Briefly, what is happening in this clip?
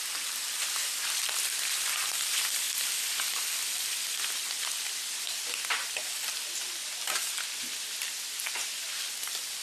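Pork offal sizzling on a large flat steel griddle: a steady frying hiss dotted with frequent sharp pops and clicks.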